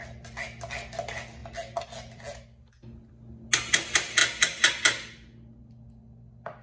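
Metal spoon scraping and tapping inside a tin can while pumpkin is dug out. Softer scraping comes first, then a quick run of about ten sharp clicks about three and a half seconds in.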